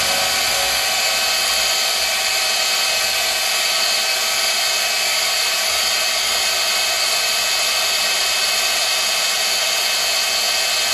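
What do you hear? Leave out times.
Electric hand mixer running steadily, its beaters whisking a frothy milk-and-gelatin mixture in a stainless steel bowl: an even, high motor whine.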